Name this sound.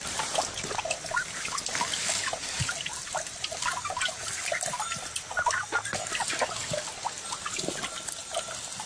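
poultry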